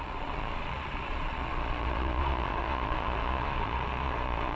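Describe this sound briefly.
Motorcycle riding on the road.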